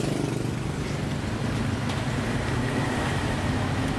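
Road traffic with a motor engine running close by, a steady low engine note over the general traffic noise.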